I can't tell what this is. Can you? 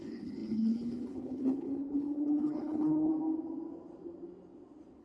Soundscapes > Urban
final tram 27
tram, finland